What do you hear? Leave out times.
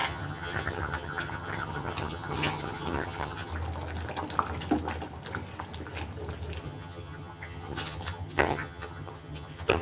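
Thick brinjal and moong dal curry boiling in a steel pan.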